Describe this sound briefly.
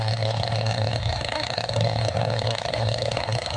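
Small nitro glow engine of a Kyosho Pedal Popper RC car running on the bench after a rebuild. It runs steadily.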